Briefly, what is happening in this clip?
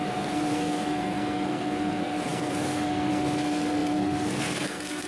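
Clear plastic wrapping on a new diesel engine rustling and crinkling as it is handled, over a steady machine hum.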